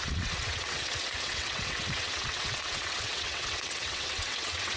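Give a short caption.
Chicken pieces frying in oil in an aluminium pot.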